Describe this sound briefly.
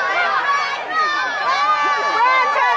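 Spectators' high-pitched voices shouting and calling out encouragement to children playing flag football.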